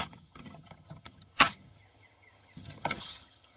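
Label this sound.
handling noise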